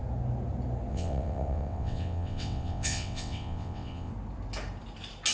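Light metallic clicks and clinks of an aluminum cabinet-hardware jig being handled as its stop is fitted back onto the rule. The clicks are scattered, and the two sharpest come about halfway through and near the end.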